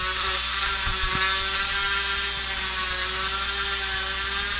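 Rotary dental handpiece spinning a bur as it cuts a sectioning groove through a 3D-printed molar model: a steady whir with several even whining tones over a hiss.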